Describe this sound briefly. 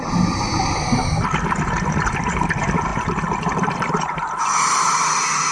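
Scuba diver breathing through a regulator.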